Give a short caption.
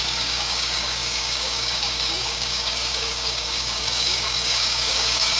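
Crappie fillets frying in hot melted butter in a pan.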